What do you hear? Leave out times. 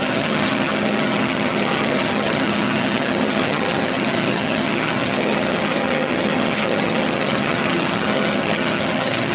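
John Deere 8100 tractor's six-cylinder diesel running steadily under load, pulling a disk ripper through the ground, a constant drone with light rattling ticks over it.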